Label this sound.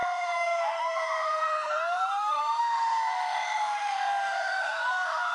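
siren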